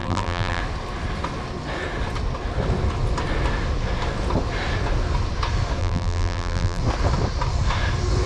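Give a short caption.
Riding noise from a 700c single-speed bicycle rolling along a concrete path: a steady low rumble of wind and tyres, with scattered clicks and rattles throughout.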